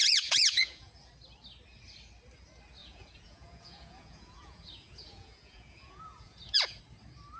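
Rose-ringed parakeets (Indian ringnecks) calling: two loud, sharp calls in the first second and one more near the end that falls steeply in pitch. Faint chirps and short whistled notes of other birds carry on in between.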